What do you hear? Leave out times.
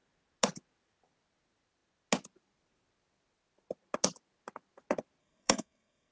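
Computer keys clicking on a video-call line.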